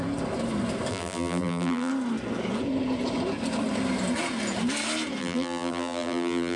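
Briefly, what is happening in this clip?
Off-road race buggies and trophy trucks passing at speed, their engines revving hard, with the pitch rising and falling repeatedly with throttle and gear changes.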